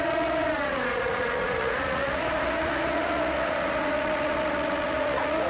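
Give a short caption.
Small quadcopter drone's propellers and motors buzzing loud and steady.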